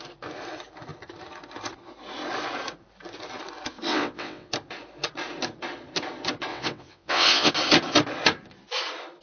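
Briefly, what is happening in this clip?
Small magnetic balls clicking and rattling against one another as sheets and rows of them are slid and snapped into place, in bursts of rapid clicking and rustling scrapes.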